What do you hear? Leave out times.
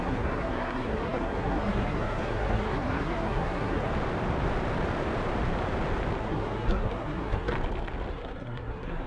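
Wind rushing over the microphone of a handlebar-mounted action camera on a fast bicycle descent, with tyre rumble on the road.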